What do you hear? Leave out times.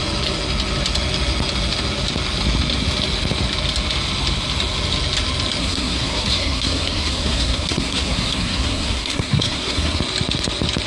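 HO-scale brass PFM three-truck Climax model locomotive running along the track, a steady motor-and-gear hum with a faint high whine, and wheels clicking over the rails.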